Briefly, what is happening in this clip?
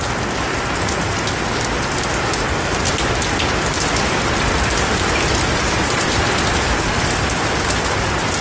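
Steady rain falling on wet pavement and roofs, with close drops ticking.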